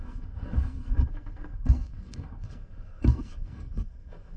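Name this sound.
cat footsteps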